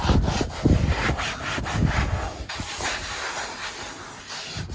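A leather-care wipe rubbed back and forth over a car's leather seat: a run of irregular scrubbing strokes, louder in the first couple of seconds.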